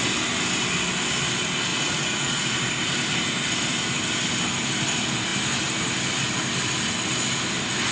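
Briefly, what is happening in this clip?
FMC B-501 disc and drum brake lathe running steadily with its drive and transmission engaged. A brake rotor is turning on the arbor while the twin cutting bits feed across its faces to true them. A steady mechanical whine and hum, with a faint regular pulse in the hiss.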